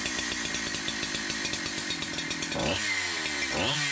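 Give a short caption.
Husqvarna 365 two-stroke chainsaw being pull-started.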